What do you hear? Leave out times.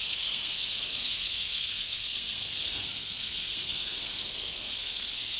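A large flock of small birds chattering together in the trees as they settle to roost at dusk: a dense, steady mass of high-pitched calls with no pause.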